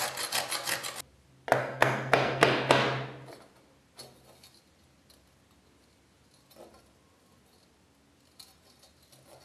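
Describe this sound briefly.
A thin metal scraper blade scraping thick, flaking rust off a heavily rusted steel knife blade in quick, continuous strokes.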